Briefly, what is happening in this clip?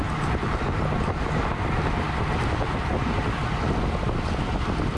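Steady wind noise buffeting the microphone of a camera on a racing bicycle moving at speed.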